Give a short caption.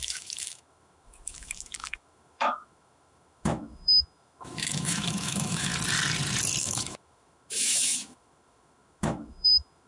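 Close-up handling sounds of a lipstick being cut from its tube, melted and recast.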